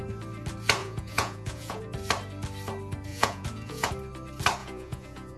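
Kitchen knife slicing peeled green plantain on a plastic cutting board: sharp chops of the blade through the fruit onto the board, a handful at uneven spacing roughly a second apart.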